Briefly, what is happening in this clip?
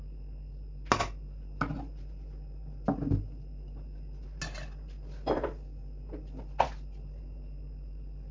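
Metal spoon scooping steamed couscous and clinking and scraping against an aluminium couscous steamer and a serving dish.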